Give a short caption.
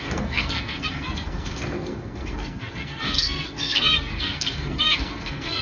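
Zebra finches chirping and calling: a near-continuous stream of short, high, overlapping notes that thins out briefly now and then.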